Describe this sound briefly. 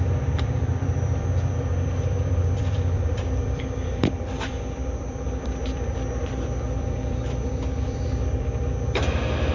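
Kearney & Trecker 2D rotary head mill running.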